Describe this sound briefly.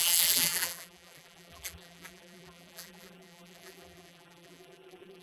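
Grinder grinding off bolt ends.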